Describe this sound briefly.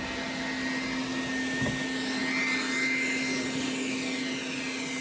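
Roborock S4 Max robot vacuum running on carpet.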